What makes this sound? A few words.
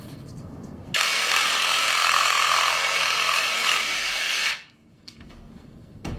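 power tool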